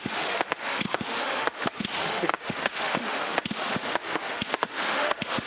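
Aerial fireworks going off: a rapid, irregular string of bangs and pops, several a second, over a continuous hiss.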